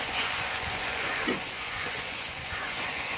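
Masala with potato and drumstick (moringa) pieces sizzling in a metal kadhai, a little water just added, as a ladle stirs it through. A sharp clink of the ladle against the pan about a second in, and a softer knock near the end.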